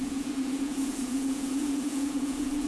Soundscapes > Nature
Singing electricity cables #2
Intense wind rushing through electricity cables, high up on wooden electricity poles, along with some rustling of leaves from nearby trees, creates an eerie, otherworldly effect. The resulting sound, with its many overtones and varying intensity, brings to mind deserted, misty, haunted landscapes.